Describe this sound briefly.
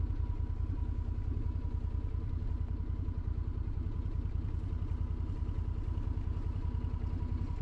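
Side-by-side UTV engine idling steadily, a low even rumble with a faint steady whine over it.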